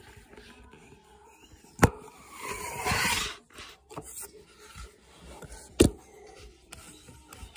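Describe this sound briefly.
Phone handling noise: the microphone rubs and scrapes against fabric and fingers, with scattered knocks and clicks as the phone is moved about.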